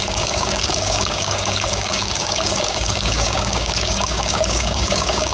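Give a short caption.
Water steadily splashing and trickling as it spills into a garden fish pond.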